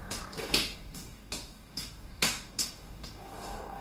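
Oranges landing in the hands as three oranges are juggled: a string of quiet, irregular pats, about two or three a second.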